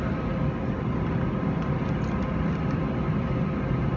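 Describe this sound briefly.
Steady cabin noise inside an Airbus A321 on the ground: a low rumble with a hum of several steady tones.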